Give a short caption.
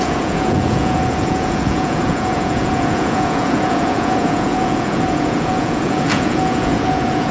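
IGR 7000 series electric train standing at the platform, its onboard equipment humming: a steady high whine over a low hum.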